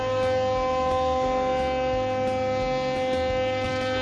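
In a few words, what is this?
ship horn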